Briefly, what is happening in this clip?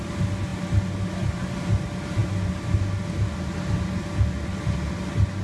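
Electric inflatable blowers running, keeping the bounce houses inflated: a steady drone with a fixed hum over an uneven low rumble.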